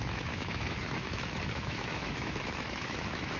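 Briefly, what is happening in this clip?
Rain falling steadily on a tent's fabric, heard from inside the tent: a dense, even hiss of many small drop hits.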